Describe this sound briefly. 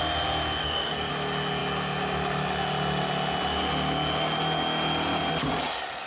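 Corded electric fillet knife running with a steady high whine as it slices a crappie fillet.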